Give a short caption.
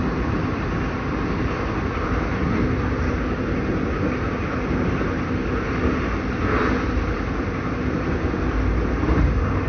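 Passenger train running along the track, heard from inside the carriage: a steady rumble of wheels on rails with a faint steady hum under it.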